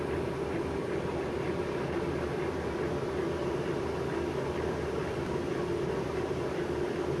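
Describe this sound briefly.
New Flyer C40LF transit bus's John Deere natural gas engine idling steadily while the bus stands still, heard from inside the passenger cabin.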